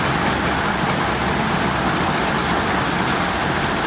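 Steady, even background noise, a constant hiss and hum with no distinct events.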